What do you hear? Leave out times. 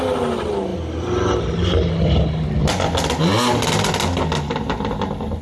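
A convoy of BMW M3 and M4 sports cars driving past at low speed, their engines revving up and down repeatedly.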